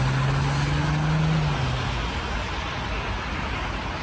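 Outdoor traffic noise with a motor vehicle's engine hum that rises slightly in pitch and fades out about two seconds in.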